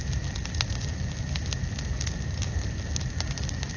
Soundscapes > Nature
Campfire 1 - Australian Bush
Outdoor campfire recorded on iphone 14 in Australian bush. Crackle and flame sounds of mostly burning leaves and kindling. Some footsteps (approx #00:28-00:40), more steps and spraying of insect repellent with slight cough (male) (approx #1:35-2:13), footsteps on leaves (#3:00-3:24), more steps plus raking of leaves (from #4:06-end).
fire, Australia, bush, Insects, Birds, Footsteps, nature, Campfire, flames, raking, crackling, outdoor, ambience, field-recording